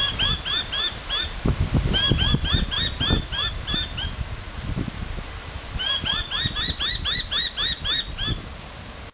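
A bird calling in rapid runs of short, sharp notes that slide downward, about four a second, in three bouts. Under it, a low rumble of handling noise on the microphone, and near the end the sound cuts out completely.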